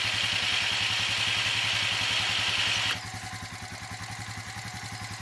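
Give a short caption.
Honda Rancher 350 ATV's single-cylinder engine idling while its Warn 2500 lb electric winch runs with a steady whine, paying out cable under the load of a 250 lb tilting tower.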